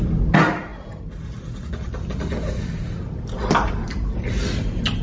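Men breathing hard and blowing air out through pursed lips against the burn of extremely hot chicken wings, with a few mouth and eating clicks. A sharp click about half a second in is the loudest sound.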